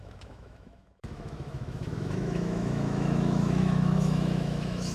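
A few faint ticks, then after a sudden cut a motor vehicle engine runs past, swelling to its loudest about four seconds in and then easing off.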